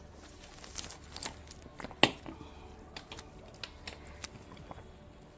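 Glasses being handled and drunk from at a table: scattered small clicks and knocks, with one sharp knock about two seconds in.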